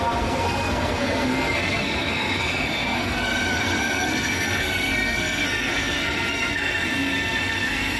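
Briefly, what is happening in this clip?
Passenger train hauled by an E402 electric locomotive rolling slowly along the platform as it comes in to stop, with a steady rumble and high, sustained wheel and brake squeal.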